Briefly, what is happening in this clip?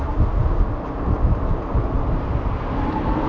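Wind buffeting the microphone of a camera on a moving bicycle: a loud, steady noise with a faint steady whine above it that fades in and out.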